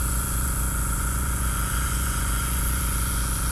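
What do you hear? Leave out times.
Airbrush spraying paint in a steady high hiss, released in several passes.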